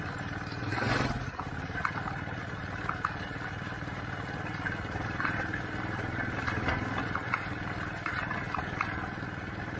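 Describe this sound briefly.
Steady rumble of rolling over a rough dirt road.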